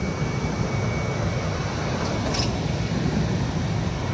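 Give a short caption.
Jet engines of a large four-engine military transport plane in low flight, a steady rumble that grows gradually louder as it passes.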